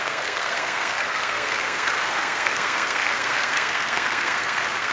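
Congregation applauding steadily, a dense even clapping from many hands.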